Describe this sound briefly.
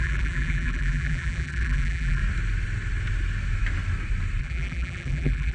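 ATV engine running steadily at low trail speed on a muddy track.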